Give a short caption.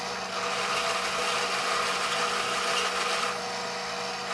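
Drill press running with its cutter biting into the plastic face of a Duncan Freehand 2 yo-yo, cutting a sticker recess: a steady motor hum under a continuous scraping, shaving noise.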